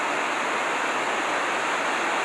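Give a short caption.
Ocean surf breaking and washing in: a steady rushing noise of waves.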